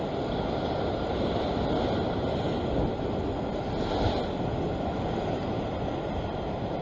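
Ocean surf churning and washing over shoreline rocks, a steady, even rush.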